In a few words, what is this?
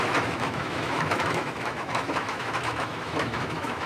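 rain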